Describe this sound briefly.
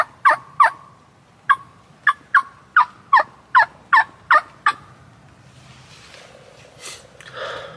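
Hen turkey yelps made on a mouth call.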